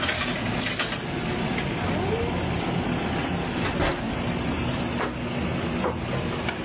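Metal kitchen utensils clinking and clattering as a drawer of them is rummaged through, followed by a few scattered single knocks, the loudest a little after three and a half seconds in, over a steady low hum.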